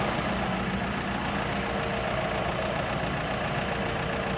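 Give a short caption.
Diesel engines of an EZ80 zero-tail compact excavator and a wheel loader running as they dig and shift soil, the engine note rising and falling with the work.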